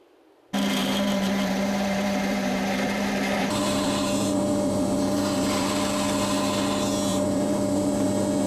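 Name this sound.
power tool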